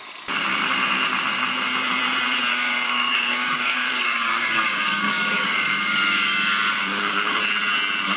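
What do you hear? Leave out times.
Angle grinder with a cutting disc cutting into the steel centre of a riding-mower wheel around the hub: a loud, steady grinding screech.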